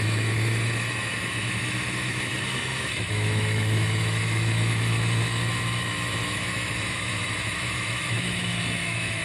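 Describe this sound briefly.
The 1965 BTM Cheetah Roadster's Chevrolet small-block V8 runs hard at racing revs, rising in pitch as it pulls through the gears with brief breaks at the shifts, under a constant hiss of wind in the open cockpit.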